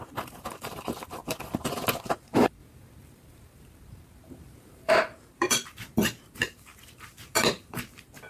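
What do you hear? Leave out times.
Kitchen food-prep sounds: a knife faintly scraping as an apple is peeled.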